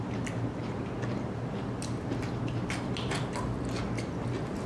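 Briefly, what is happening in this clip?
Close-up mouth sounds of a man eating rice and dry smoked pork with his hand: wet chewing, smacks and small clicks scattered throughout.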